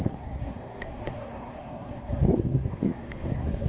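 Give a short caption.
Light propeller plane flying over, its engine a steady low hum.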